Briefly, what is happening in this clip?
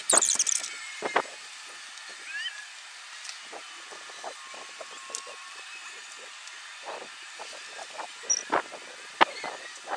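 Scattered taps, clicks and knocks of wooden boards and biscuits being handled during a glue-up, with a silicone brush working glue along the board edges.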